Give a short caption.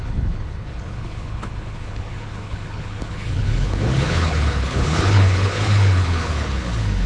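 Toyota MR2 Roadster's 1.8-litre VVT-i four-cylinder engine idling steadily, with a few light clicks.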